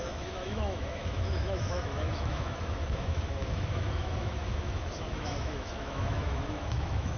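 Basketballs bouncing on a gym court, thudding irregularly and echoing in the hall, under voices talking.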